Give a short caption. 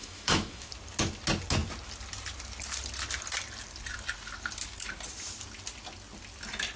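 Eggs being cracked one after another over a frying pan.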